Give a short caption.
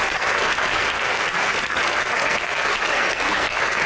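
Large audience applauding steadily for the opera singers' curtain calls, a dense, even clatter of many hands that keeps up without a break.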